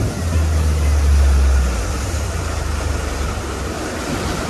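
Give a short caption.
Towing motorboat's engine running.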